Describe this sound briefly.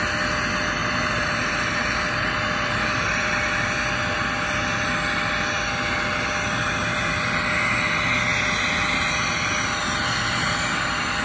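TIG welding arc giving a steady hiss while the cap pass is laid on a 2-inch pipe coupon.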